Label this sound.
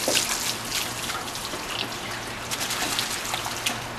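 dripping water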